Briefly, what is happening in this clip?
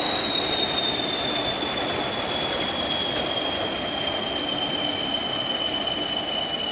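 Class 40 diesel locomotive 40106 passing with a train, its turbochargers giving a loud, steady whistle.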